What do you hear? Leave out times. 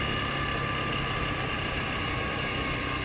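Off-road vehicle's engine running while riding.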